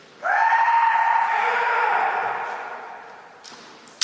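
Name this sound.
kendo bout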